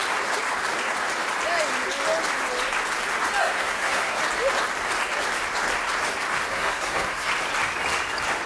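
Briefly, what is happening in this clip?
Audience applauding steadily: dense, continuous clapping from a full hall.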